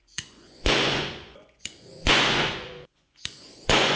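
Oxyhydrogen gas from water electrolysis igniting in a bowl of water: three sharp, loud bangs about a second and a half apart, each preceded by a faint click and followed by a short fading tail.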